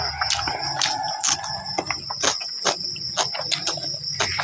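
Close-up eating sounds: irregular wet smacks and clicks of chewing as chow mein noodles are eaten by hand. A steady high-pitched tone runs underneath.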